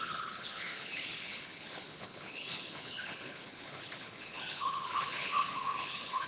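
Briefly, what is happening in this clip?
Tropical forest ambience: a steady, high-pitched insect drone, with bursts of short, repeated bird chirps calling over it.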